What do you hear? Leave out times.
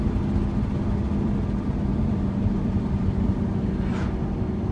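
Lamborghini Aventador's V12 engine heard from inside the cabin, cruising steadily under a dense low drone of engine and road noise.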